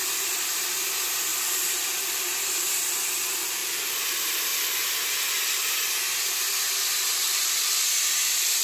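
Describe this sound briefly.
Carbon dioxide fire-suppression system discharging into a CNG compressor room: a loud, steady hiss of gas rushing out.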